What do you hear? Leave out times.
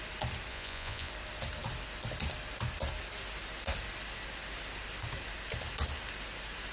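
Computer keyboard typing.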